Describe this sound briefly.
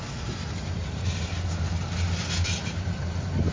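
Freight train cars rolling past at trackside: a steady low rumble of wheels on rail under a noisy haze.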